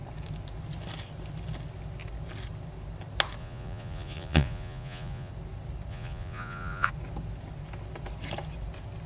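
Steady low room hum with a few sharp clicks, the loudest about three and four seconds in, and a brief high squeak about six and a half seconds in.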